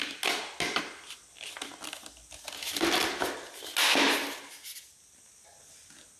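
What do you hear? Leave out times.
Plastic clicks and knocks as the parts of a handheld vacuum cleaner are handled and fitted together.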